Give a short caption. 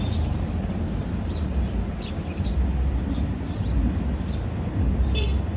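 Chipping hammer knocking slag off a 7018 cap weld on steel plate: rapid, irregular metallic strikes over a steady machine drone.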